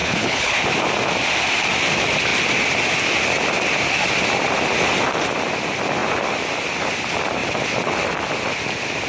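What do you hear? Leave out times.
Flooded river in spate: a torrent of muddy water rushing past in a steady, loud, unbroken rush, with wind buffeting the microphone.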